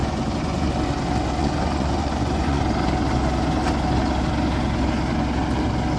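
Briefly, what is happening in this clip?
Isuzu ELF freezer truck idling steadily: an even low engine hum with a faint steady whine above it.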